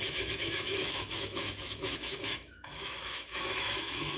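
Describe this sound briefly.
Scrub brush scrubbing a Jade Cook pan coated in burnt-on residue and a foaming metal-cleaning acid, in rapid, rhythmic back-and-forth strokes.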